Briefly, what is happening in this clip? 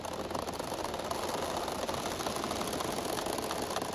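Giant bamboo culms creaking and clicking as they sway in the wind and rub against each other, over a steady rustle of wind and leaves.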